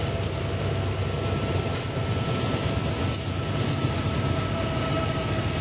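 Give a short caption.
Norfolk Southern diesel locomotives hauling an intermodal freight train around a curve: a loud, steady rumble of engines and rolling wheels with a steady high whine on top.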